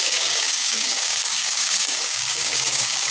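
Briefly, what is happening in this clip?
Sliced onions and ginger-garlic paste sizzling in hot oil in a metal pan, being sautéed until the raw smell of the paste cooks off, with a spatula stirring and tapping now and then.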